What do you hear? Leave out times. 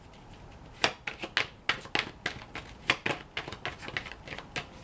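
A tarot deck being shuffled by hand: a run of short rustling, clicking bursts of cards.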